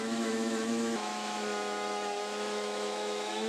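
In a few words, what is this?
power tool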